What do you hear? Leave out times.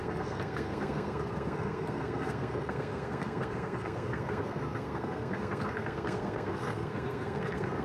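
Millet noodles boiling in a pot of water on a stove: a steady bubbling rumble with many small scattered pops.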